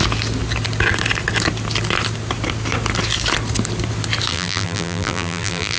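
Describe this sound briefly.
Soft modelling clay being pried and pulled out of a thin plastic mould tray and squeezed in the hand: irregular small crackles, crinkles and tearing sounds from the flexing plastic and the parting clay, over a faint steady low hum.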